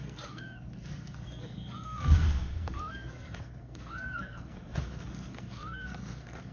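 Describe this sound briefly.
Newborn kitten mewing.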